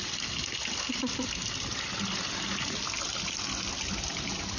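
A jet of water pouring steadily into a metal tub of water, with splashing as a lion stands and paws in it.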